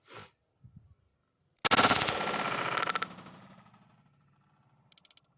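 Darra-made copy of a Zigana Sport 9mm pistol firing a rapid string of shots about two seconds in, lasting about a second and a half, followed by a fading echo. A few faint clicks near the end.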